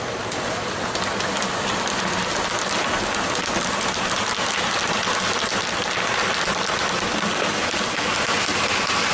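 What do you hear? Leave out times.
Rivarossi HO scale 0-4-0 model steam locomotive running on the track: its stock motor and gears hum, with a steady crackle of many small clicks from the wheels on the rails.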